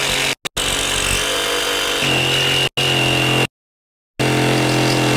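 DeWalt jigsaw with a Diablo scroll-cut blade running and cutting through a 3/4-inch wooden board. It goes in several spells that stop and start abruptly, with a steady whine in the later spells.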